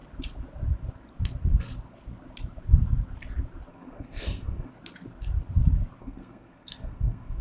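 Close-up eating sounds of rice eaten by hand: chewing and wet mouth noises in irregular low thuds, with faint light clicks of fingers against the plate.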